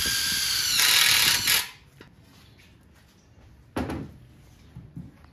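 Cordless drill running with a steady whine as it drives a screw through a perforated metal strap into a wooden board. It grows louder and rougher for about a second as the screw seats, then stops about one and a half seconds in. A single brief knock follows about three and a half seconds in.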